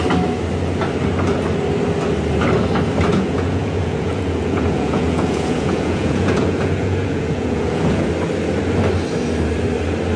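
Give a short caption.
Caterpillar tracked excavator's diesel engine and hydraulics running steadily as the boom and bucket work.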